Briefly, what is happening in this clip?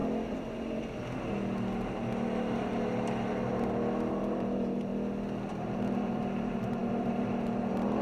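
Ford Boss 302's V8 engine heard from inside the car at track speed, with road and wind noise underneath. The engine note holds steady.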